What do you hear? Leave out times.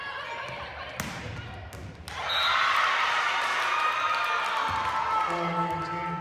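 Indoor volleyball rally on a hardwood gym court: sharp ball contacts and thuds with short sneaker squeaks, under shouting from players and spectators.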